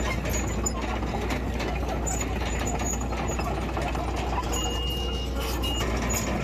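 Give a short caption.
Heavy diesel earth-moving machinery running steadily with a low drone. Short, high-pitched beeps come in a few times.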